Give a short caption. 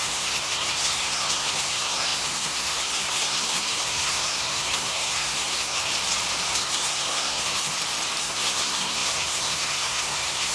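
Steady recorded rain: an even hiss with scattered faint drop ticks, unchanging throughout.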